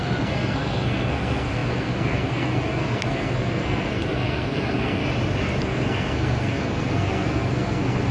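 A steady low mechanical hum with a rushing noise behind it, and one brief click about three seconds in.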